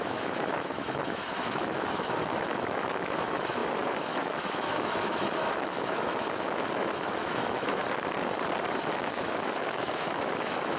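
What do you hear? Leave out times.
ALn668 diesel railcar running along the track, heard from an open window: a steady, loud rush of engine and wheel noise with wind buffeting the microphone.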